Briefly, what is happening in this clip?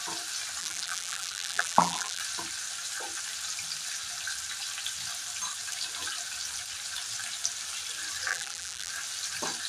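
Spice tempering of dried red chillies and bay leaf sizzling in hot oil in a small pan, with occasional light clicks of utensils.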